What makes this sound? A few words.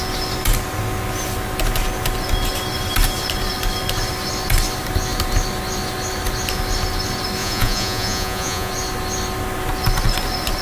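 computer keyboard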